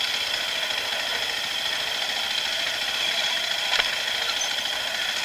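Husqvarna dirt bike engine running, heard only as a faint steady hum while the bike rides over rocky singletrack, with one sharp click about four seconds in.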